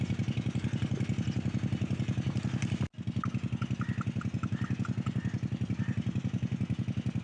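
A small engine running steadily in the background: a low, rapid, even thudding at about nine beats a second, with a brief dropout about three seconds in. A few short bird chirps follow the dropout.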